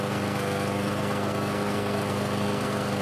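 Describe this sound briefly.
Briggs & Stratton single-cylinder four-stroke lawnmower engine running steadily at speed, freshly started after sitting unused for years.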